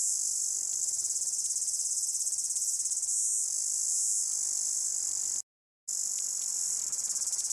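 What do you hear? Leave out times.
A cicada calling.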